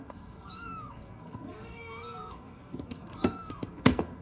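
Very young kitten mewing three times, thin high arching cries. A few sharp clicks come near the end.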